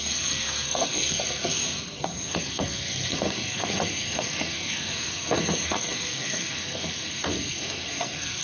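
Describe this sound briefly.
Irregular light clicks and rattles of plastic.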